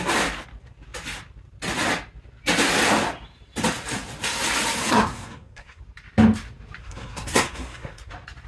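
Kittens' claws scratching and scrabbling on the mesh and fabric walls of a playpen as they try to climb out. The sound comes in irregular rustling bursts, each lasting up to about a second and a half.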